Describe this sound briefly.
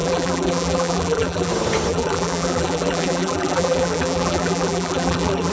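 Engine of a small ride-on backyard-railroad locomotive running steadily under load as it pushes a snowplow through deep snow: an even drone whose pitch wavers slightly.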